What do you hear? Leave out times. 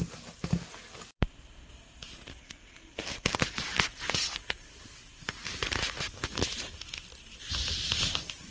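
Rubber-soled Salomon XA Pro 3D GTX trail shoes scuffing and tapping on a cork floor.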